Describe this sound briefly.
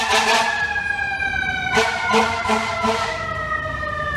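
Fire engine siren and air horns: one siren winds up.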